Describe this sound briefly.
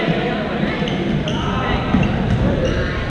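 Many voices chattering and calling across a large, echoing sports hall, with scattered sharp hits of badminton rackets on shuttlecocks.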